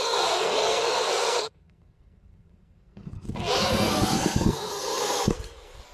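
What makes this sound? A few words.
woodpecker nestlings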